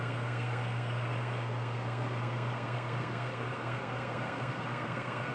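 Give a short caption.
Kitfox's electric trim servo motor running: a steady low hum with a faint higher whine.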